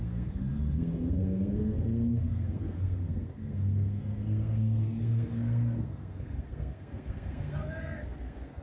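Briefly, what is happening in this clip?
A diesel-hauled freight train moving away.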